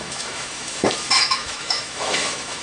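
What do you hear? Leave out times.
Metal clinks and knocks of hand tools and shock-absorber mounting hardware being handled.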